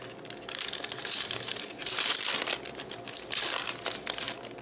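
Foil Yu-Gi-Oh! booster pack wrapper crinkling as it is torn open by hand, in a series of crackly bursts that are loudest about two seconds in.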